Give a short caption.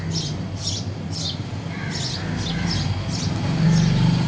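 Small birds chirping.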